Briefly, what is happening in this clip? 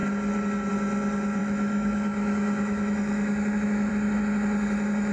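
Supercharged LSA V8 outboards of 627 hp running at speed, a steady engine drone.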